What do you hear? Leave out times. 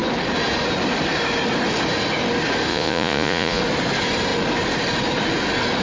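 Loaded covered hopper cars of a freight train rolling steadily past, wheels clacking over the rail joints, with steady high tones running through the rumble.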